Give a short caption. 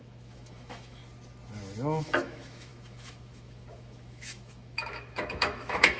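Hydraulic shop press being pumped by hand to press a new bushing into a control arm.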